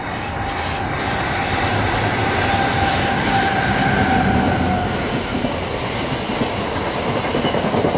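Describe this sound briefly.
Amtrak electric passenger trains, Acela Express trainsets and an ACS-64-hauled train, passing at speed under catenary: a steady rumble and rush of wheels on rail with clickety-clack, and a train horn sounding.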